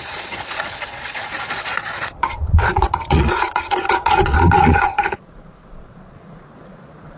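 Hot chocolate mix poured into a metal camp mug with a soft rustle, then a spoon stirring and scraping against the mug's metal sides, louder, for about three seconds. The sound stops abruptly about five seconds in, leaving only faint background.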